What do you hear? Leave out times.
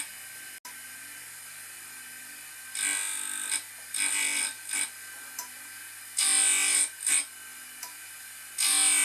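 Home-made tool and cutter grinder running with a steady low motor hum while a rotabroach's end teeth are reground.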